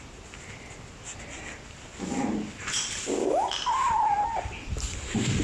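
A kitten mewing faintly: a short mew a little over one and a half seconds in, then a longer meow that rises in pitch and holds for about a second.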